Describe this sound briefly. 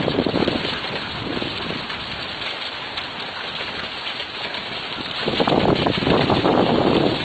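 Wind buffeting the microphone over a steady crackling rumble of a wheeled dog-training rig rolling over a leaf-strewn dirt track behind a running sled-dog team.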